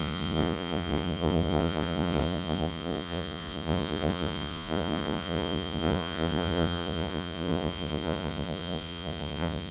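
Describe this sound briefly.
NSWGR 59 class steam locomotive 5917 passing through, its escaping steam hissing over the rumble and clatter of its wheels and the train on the rails.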